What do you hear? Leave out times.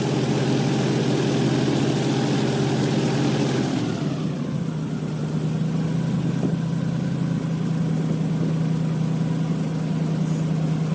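Airboat's engine and large air propeller running loud under way.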